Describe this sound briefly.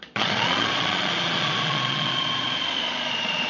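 Electric food processor shredding a block of mozzarella pushed down its feed tube, the motor's whine shifting in pitch as the cheese is forced through.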